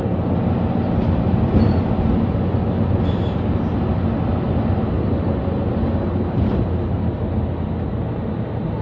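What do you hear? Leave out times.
Mercedes-Benz Citaro C2 Euro 6 city bus under way, heard from inside the passenger cabin.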